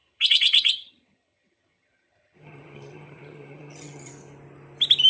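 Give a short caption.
A caged black-crested bulbul (kutilang emas) sings two short, loud phrases of rapid bright notes.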